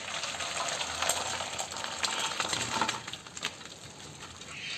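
Hot rice-cooking water gushing from a pot through a stainless steel colander into a bowl beneath, with a few light clinks of metal. The flow eases after about three seconds as the boiled basmati rice is tipped out into the colander.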